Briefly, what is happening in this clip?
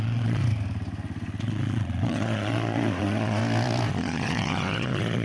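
Sidecar motocross outfit's motorcycle engine revving and running on a dirt track, its pitch rising and falling with the throttle.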